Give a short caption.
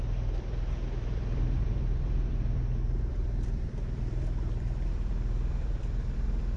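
A sailboat's auxiliary engine running steadily at an even speed, with a constant low hum.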